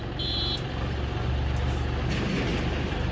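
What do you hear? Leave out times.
Heavy vehicle's engine running steadily with a low rumble.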